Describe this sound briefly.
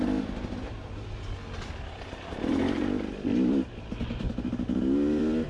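2020 Husqvarna TX300i two-stroke dirt bike engine revving up and down as the throttle is worked on a trail, pitch rising and falling with short drops off the throttle between bursts.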